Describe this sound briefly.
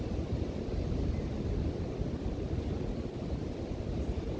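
Ocean surf breaking on the beach as a steady wash, with wind buffeting the microphone and adding a low rumble.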